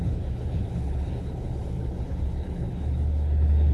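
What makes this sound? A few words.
truck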